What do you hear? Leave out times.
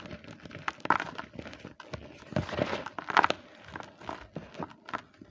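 Blocks of gym chalk crushed and crumbled by hand: an irregular run of dry crunches and crumbling, with a few louder crunches scattered through.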